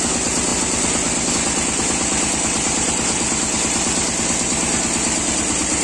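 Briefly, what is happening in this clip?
Richpeace 64-inch multi-needle shuttle quilting machine running, its rows of needles stitching at a fast, even rhythm.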